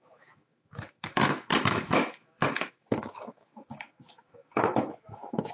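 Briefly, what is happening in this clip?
A Topps Archives Signature trading-card box being torn open by hand, with tearing and crinkling of its cardboard and wrapping. The tearing comes in several bursts.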